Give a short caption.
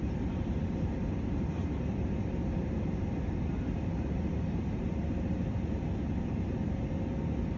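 Airbus A319-112 cabin noise heard from a seat over the wing during the climb after takeoff: the CFM56 turbofans and the airflow make a loud, steady roar, with a faint hum held on a few fixed pitches.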